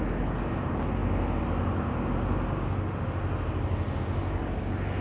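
Automatic car wash machinery running: a steady rush of noise over a low hum.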